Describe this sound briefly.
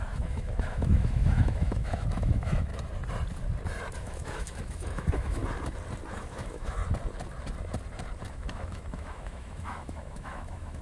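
Hooves of a ridden horse striking a dry dirt track in quick, even hoofbeats.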